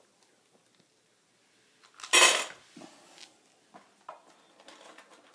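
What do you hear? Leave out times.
Two huskies, a puppy and an adult, eating kibble from stainless steel bowls: irregular crunching, with kibble clinking and scraping against the metal bowls.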